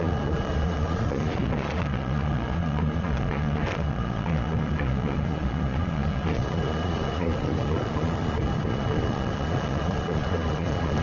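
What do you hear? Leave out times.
R32 subway car running at speed on elevated track, heard from inside the front car: a steady rumbling roar of wheels on rail, broken by irregular sharp clacks over rail joints, with a few thin steady whining tones above it.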